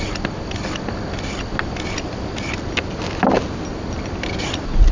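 Knife slicing carrots on a plastic cutting board: a row of short cutting strokes about every half second, with two sharper knocks of the blade on the board, the louder one a little past halfway. A low rumble sets in near the end.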